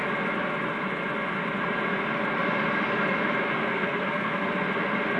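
Receiver static from a Kenwood TS-440S HF transceiver tuned in AM to the WWV time station on 10 MHz through an amplified mini-whip active antenna: a steady, pretty noisy hiss with the weak station faintly under it. The high noise floor shows the mini whip's poor reception of this weak, fading signal.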